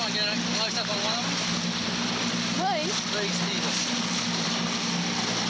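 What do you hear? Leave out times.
Small motorboat's engine running steadily under way, over the rush of water and wind.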